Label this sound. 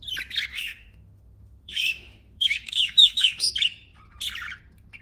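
budgerigar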